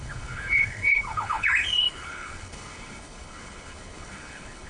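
Crows calling: faint repeated caws throughout, with a louder burst of squawks and short whistled notes about a second in.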